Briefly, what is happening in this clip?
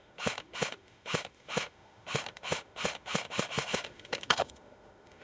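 Airsoft guns firing.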